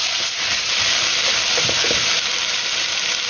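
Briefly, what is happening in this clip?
Sliced onions sizzling as they fry in a pot, with a spatula stirring and scraping through them.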